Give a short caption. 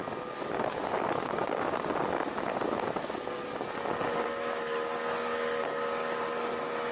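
30 hp Yamaha outboard running steadily at speed, driving an alloy long boat through short chop.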